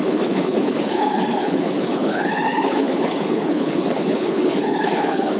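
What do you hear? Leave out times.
A train running through a tunnel, heard from inside a carriage: a loud, steady rumble of wheels on rail with rail-joint clicks.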